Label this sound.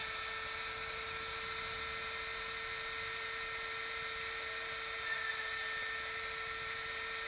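drill spindle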